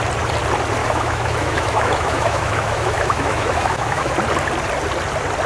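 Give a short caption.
Shallow river water rushing and burbling steadily over a rocky riffle.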